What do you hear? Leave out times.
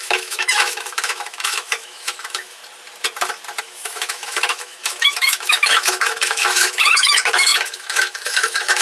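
Cardboard shipping box being cut open with a pen and unpacked: scratching and tearing at the packing tape, with cardboard scraping, rustling and knocking.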